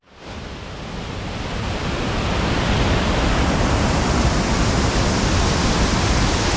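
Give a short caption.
Waterfall rushing: a loud, steady roar of falling water.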